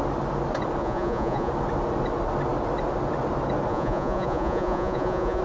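Car driving with steady road and engine noise, a single click about half a second in, then the turn-signal indicator ticking in an even tick-tock, about one and a half cycles a second.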